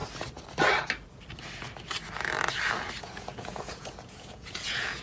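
Pages of a glossy paper photobook being handled and turned: a few sharp paper flaps and rustles, with a longer scraping rustle about two seconds in.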